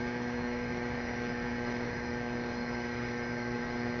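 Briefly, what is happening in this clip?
Electric motor and propeller of an EP Falcon 3 R/C plane, heard through its onboard camera.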